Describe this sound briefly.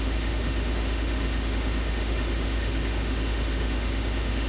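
Engine idling steadily: a constant low hum with a steady drone that doesn't change.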